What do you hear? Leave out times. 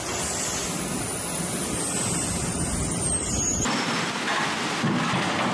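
Steady rushing of dry ground feed pouring from a loader bucket into a vertical-auger feed mixer wagon, over a low rumble.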